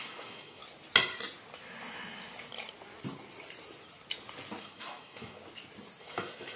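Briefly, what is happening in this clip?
Tableware clinks and knocks, a serving spoon against ceramic bowls and plates.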